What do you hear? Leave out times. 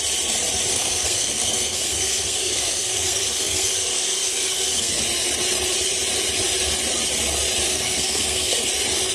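Handheld electric mixer running steadily, its beaters whipping cream in a glass bowl: an even motor whine over a hiss.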